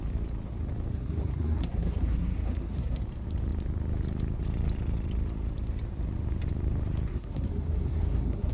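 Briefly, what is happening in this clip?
A cat purring in a steady, deep, fluttering rumble, with the scattered pops and crackles of a wood fire over it.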